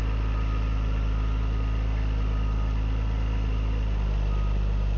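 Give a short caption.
Diesel engine of a tri-axle dump truck running steadily, while a backup alarm beeps at an even pace.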